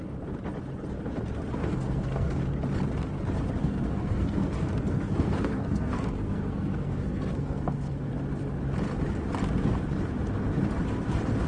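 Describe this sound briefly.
Land Rover Defender engine and drivetrain running steadily, heard from inside the cab while driving slowly over a rough stony track, with scattered knocks and rattles as the wheels go over stones.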